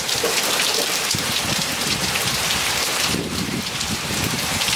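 Hard rain falling steadily onto a wet paved patio, a dense, even hiss dotted with many sharp close drop hits.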